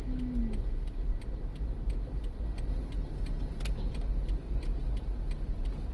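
Steady low rumble of road and drive noise inside a moving car's cabin, with a faint regular ticking about four times a second.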